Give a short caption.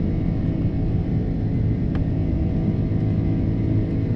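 The Boeing 767-300ER's jet engines, heard from inside the cabin during the initial climb after takeoff: a loud, steady drone with humming tones.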